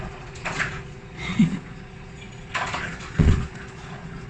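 Cats playing at a round cardboard scratcher whose plastic track holds small balls: a few short clatters and rattles, with a dull thump about three and a half seconds in.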